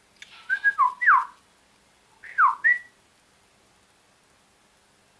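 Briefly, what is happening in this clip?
Budgerigar whistling in four short phrases of sliding notes, mostly swooping down and back up; the third phrase is higher and choppier.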